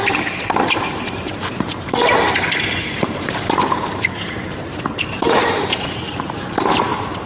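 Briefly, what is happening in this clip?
A long tennis rally.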